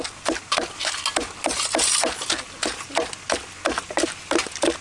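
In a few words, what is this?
mortar and pestle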